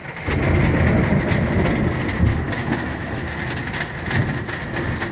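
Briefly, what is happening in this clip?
Torrential rain pouring down.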